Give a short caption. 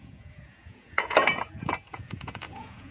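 Large sea snail shells clinking and knocking against one another and against the bowl as they are handled, in several short bursts of hard clicks with pauses between.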